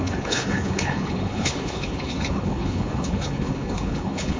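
Scattered light clicks and taps of hands fitting an e-bike controller against a rear rack's metal mounting plate and turning its screws in, over a low steady hum.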